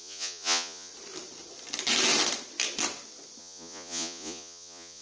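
Clear packing tape ripped off its roll in a half-second rasp about two seconds in, among short crackles and taps of cardboard being handled and taped down.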